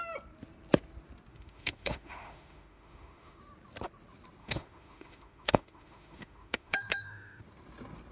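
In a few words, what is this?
rooster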